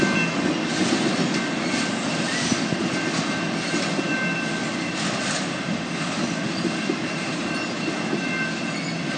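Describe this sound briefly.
Freight train cars (tank cars, an autorack and covered hoppers) rolling past on the rails at a steady speed: a continuous rumble with light clicks over the rail joints. High steady ringing tones fade in and out over it.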